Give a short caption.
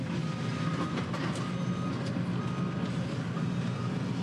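Excavator's diesel engine running steadily under digging load, heard from inside the cab, with knocks and scrapes as the bucket works dirt and rock.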